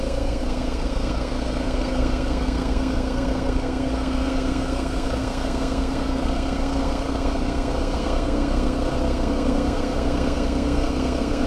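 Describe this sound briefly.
Motorcycle engine running steadily at an even cruising speed on a dirt road, its note holding level.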